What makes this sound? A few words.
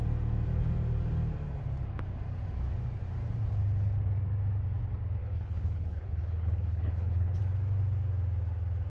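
UTV engine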